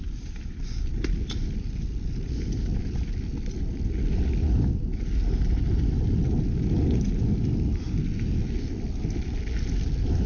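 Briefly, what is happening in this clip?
Mountain bike riding singletrack: wind rushing over the camera microphone and tyres rolling on dirt, with scattered clicks and rattles from the bike.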